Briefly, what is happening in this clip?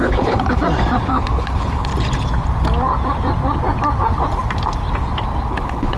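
Backyard hens clucking in short repeated calls.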